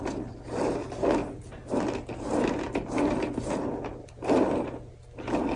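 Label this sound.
paint swipe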